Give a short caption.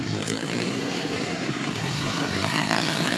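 Several 110cc four-stroke youth dirt bikes with automatic clutches racing round a motocross track. Their engines rev up and fall back again and again as the riders accelerate, shift and roll off over the jumps.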